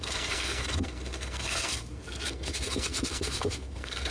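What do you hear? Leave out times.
Hand tool scraping and rubbing on juniper wood, with repeated sharp scratches.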